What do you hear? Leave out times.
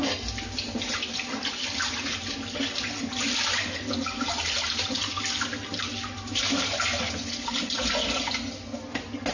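Kitchen tap running and splashing into a steel sink while beans are rinsed by hand.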